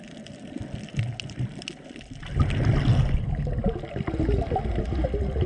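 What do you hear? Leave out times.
Water sloshing and gurgling around a snorkeler's camera.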